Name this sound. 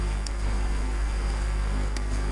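mouse click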